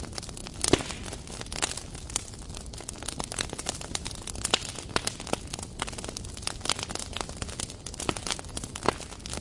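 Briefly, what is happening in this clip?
Wood fire and embers crackling, with frequent irregular sharp pops over a steady hiss.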